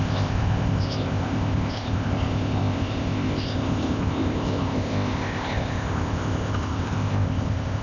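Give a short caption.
An engine idling with a steady low hum, over an even hiss of street traffic noise.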